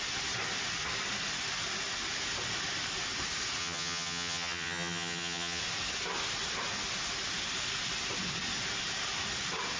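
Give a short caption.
Machinery noise of an automated car body shop around industrial robots.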